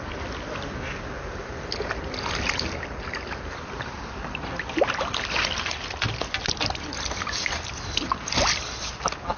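A hooked crucian carp splashing at the water surface as it is played in and netted: irregular splashes and sloshes, the strongest about four and a half and eight and a half seconds in.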